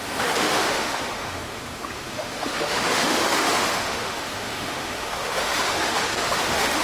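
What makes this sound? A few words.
ocean waves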